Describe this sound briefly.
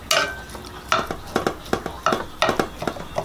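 Metal fork clicking and scraping against an electric skillet as lean ground meat is chopped up and stirred while it browns: many quick, irregular taps.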